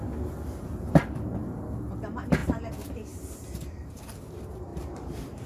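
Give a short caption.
Polystyrene foam boxes being handled, their lids lifted off and set back: scattered knocks and scrapes.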